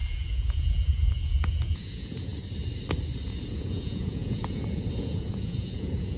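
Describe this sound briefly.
Wood campfire burning.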